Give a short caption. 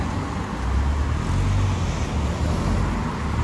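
Suburban street traffic.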